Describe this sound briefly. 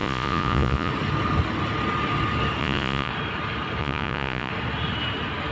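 Steady road noise of a two-wheeler ride at speed: wind rushing over the microphone with the engine and tyres running underneath.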